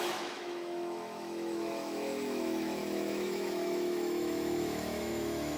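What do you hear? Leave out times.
Supercharged 6.2-litre Hemi V8 of a Dodge Charger Hellcat at the top of a full-throttle dyno pull, its note still climbing.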